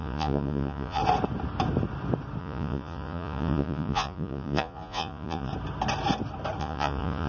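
Metal licence plate scraping and clicking against a trailer's sheet-metal plate holder as it is pushed in and jammed, the plate too thick to fit, over a steady low rumble.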